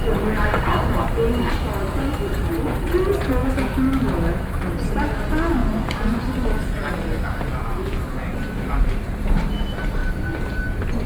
Fuxing N. Rd., Taipei City - To MRT station
Walking in the To MRT station, Traffic Sound, Walking towards the South direction